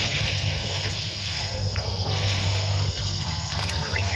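Insects chirring steadily in the surrounding bush, over a constant low hum.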